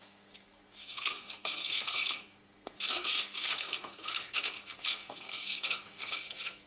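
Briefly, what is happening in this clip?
A wooden spoon stirring a liquid in a stainless steel pan, scraping and knocking against the metal sides in quick strokes.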